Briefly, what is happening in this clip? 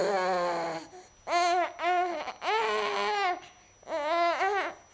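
An infant crying.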